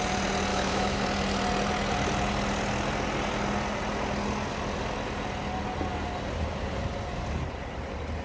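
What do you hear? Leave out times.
A John Deere tractor's diesel engine runs as the tractor drives off over cobbles, with a thin steady whine above its low drone.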